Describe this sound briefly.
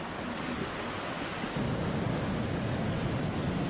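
A waterfall in heavy flow, its water rushing steadily.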